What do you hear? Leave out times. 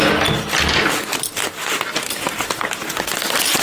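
A metal key rattling and turning in the lock of a heavy carved wooden door, and the door being opened, amid footsteps and clicking, rustling handling noise.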